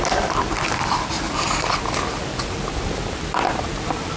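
Mostly quiet handling of a Fujifilm X-T200 camera body and its XC 15-45mm lens: a few faint clicks, then a sharper double click about three and a half seconds in as the lens is fitted to the body.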